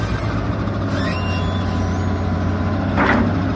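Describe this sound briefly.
Hitachi UH083 long-arm excavator's diesel engine running steadily under load, with whining hydraulics that shift in pitch as the boom and bucket move. A few short knocks come from the bucket working the ditch bank.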